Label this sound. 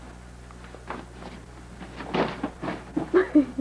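voice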